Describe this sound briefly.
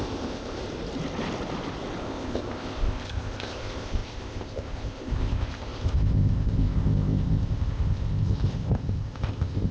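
Sea waves washing against the rocks and concrete tetrapods of a breakwater.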